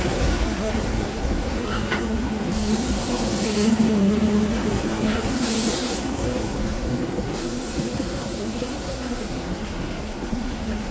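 SEPTA Silverliner electric commuter railcar humming steadily from close by. Three bursts of hissing air come between about two and a half and nine and a half seconds in.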